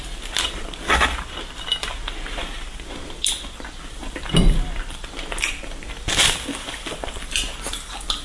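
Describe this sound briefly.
Close-up eating sounds of someone eating shell-on prawns: irregular crunching and cracking of shells, chewing, and sucking at the shells.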